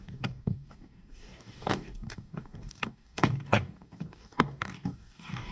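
Irregular small clicks and taps of trailer wiring and plastic crimp connectors being handled, with a brief high squeak near the end.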